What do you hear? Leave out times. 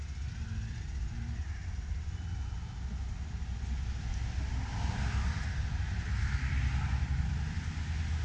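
Outdoor road traffic noise, swelling as vehicles pass, with wind rumbling on the microphone.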